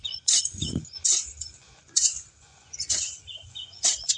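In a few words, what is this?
hoe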